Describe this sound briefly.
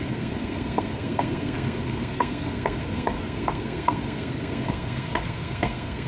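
Chopping on a board.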